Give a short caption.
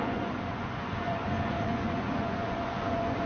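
Airbus A380-800's four Rolls-Royce Trent 900 turbofans running at taxi thrust: a steady rumble with a high engine whine that sinks slightly in pitch.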